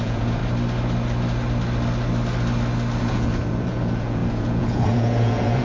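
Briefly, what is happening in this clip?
Refrigeration vacuum pump running with a steady hum while it evacuates a newly installed air conditioner's refrigerant lines.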